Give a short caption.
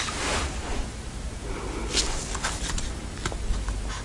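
Scattered rustles, crinkles and clicks of a small object being handled close to the microphone.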